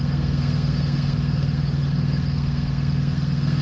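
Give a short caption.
Semi-truck diesel engine idling: a steady low hum with a fast, even pulse, heard from inside the cab.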